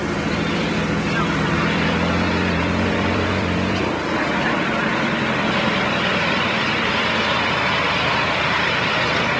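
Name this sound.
floatplane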